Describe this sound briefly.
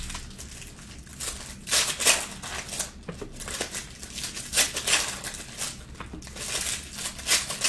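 Foil trading-card pack wrappers crinkling and tearing as packs are ripped open by hand, in irregular bursts of crackle.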